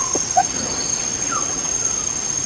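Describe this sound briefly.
Rainforest insects keep up a steady high-pitched drone.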